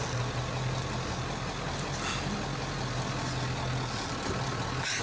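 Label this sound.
vehicle engine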